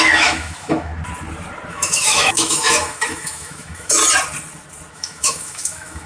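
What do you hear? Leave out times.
A metal spatula and a wire-mesh skimmer clatter and scrape against an aluminium wok, in about five short separate bursts, as fried palm fritters are scooped out of the oil. A faint sizzle of frying oil runs underneath.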